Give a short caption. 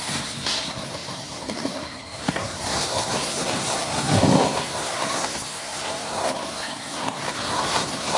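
A metal spoon stirring and scraping thick wheat-flour and jaggery batter in a metal pot while freshly added oil sizzles in it over the flame.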